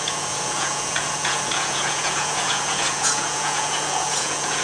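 Jam warming in a pan and being stirred: faint, scattered light ticks and clicks over a steady hiss and hum.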